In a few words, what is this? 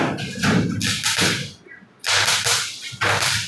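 arc welding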